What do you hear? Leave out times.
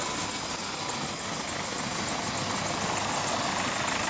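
AgustaWestland AW139 helicopter's main rotor and twin turboshaft engines running as it flies in low and comes to a hover just above the ground, with a steady high turbine whine over the rotor noise.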